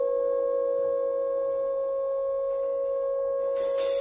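Free-improvised jazz from a trombone, guitar, piano and drums quartet: a few long, steady held tones ringing almost unchanged, and a brighter new note comes in near the end.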